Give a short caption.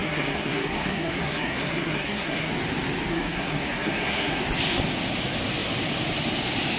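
Steady rush of stream water pouring over a small concrete weir.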